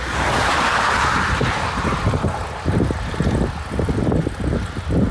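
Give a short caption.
Wind buffeting a phone microphone on a moving bicycle.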